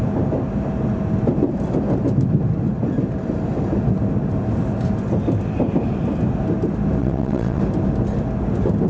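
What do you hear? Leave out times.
Cabin of an N700-series Shinkansen train running at low speed: a steady rumble of the wheels and running gear, with a faint steady hum above it.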